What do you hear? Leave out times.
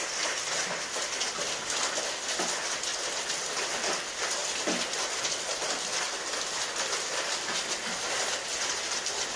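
Half-inch hail falling steadily, a dense rattle of countless small impacts as hailstones strike the patio paving, a glass tabletop and metal chairs.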